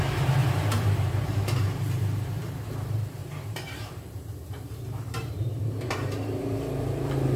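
Kerupuk crackers frying in hot oil, sizzling over a steady low rumble, with several sharp clinks of a metal spatula and wire scoop against the pan. The sizzling thins out about three seconds in.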